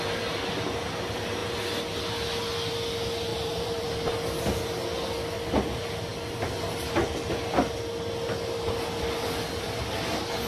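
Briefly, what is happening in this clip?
Numatic Hetty cylinder vacuum cleaner running with a steady whine, its floor nozzle pushed back and forth over carpet.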